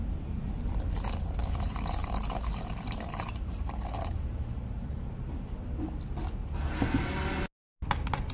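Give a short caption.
A metal spoon stirring ink berry leaf paste thinned with water in a glass bowl, clinking rapidly and regularly against the glass as the liquid sloshes.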